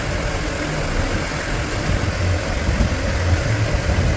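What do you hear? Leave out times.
Steady low rumble with a light hiss, unchanging throughout, with no distinct knocks or clicks.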